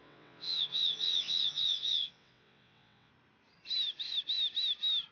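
Strawberry finch (red avadavat) calling: two quick runs of loud, high, repeated chirps, about six notes and then five, each run lasting a little over a second.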